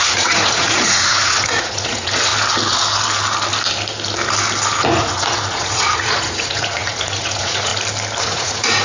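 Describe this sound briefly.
Paneer masala gravy sizzling in a stainless-steel kadai, with a handful of sharp clicks from a metal spatula against the pan.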